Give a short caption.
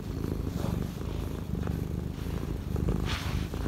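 Domestic tabby cat purring steadily, close to the microphone, in a low continuous pulsing rumble: a contented cat settled on a lap. A few brief faint clicks sound here and there.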